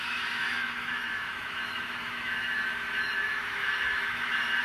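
Sound decoders in N scale GE ET44AC model locomotives playing the GE GEVO diesel engine sound through tiny speakers, thin and with little bass, mixed with the running noise of the model train on the track. It grows louder near the end as the locomotives come past.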